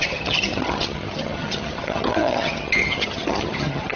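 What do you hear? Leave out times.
Tennis rallying on a hard court: sharp racket strikes on the ball.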